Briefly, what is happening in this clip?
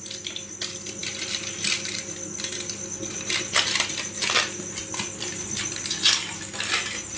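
Aluminium foil crinkling and rustling in irregular bursts as it is peeled open by hand.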